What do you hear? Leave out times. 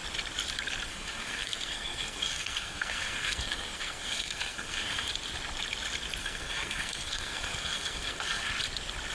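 Kayak paddle strokes: the blades dipping and pulling through calm water with a steady wash of splashes and drips.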